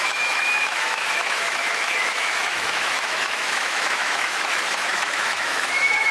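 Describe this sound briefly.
Large arena crowd applauding steadily, with a few brief high held tones rising above the clapping.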